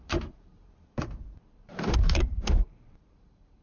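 Hard plastic clicks and clunks from a Dyson cordless stick vacuum being handled: a sharp click, another about a second later, then a few louder clunks between two and three seconds in.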